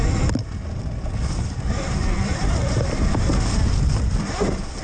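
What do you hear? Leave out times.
Talaria Sting MX4 electric dirt bike riding over rough forest single track.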